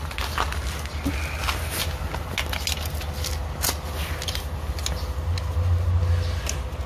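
Scattered metallic clicks and taps of a pedal spanner being fitted onto a folding bicycle pedal's spindle at the crank arm, the sharpest about three and a half seconds in, over a steady low rumble.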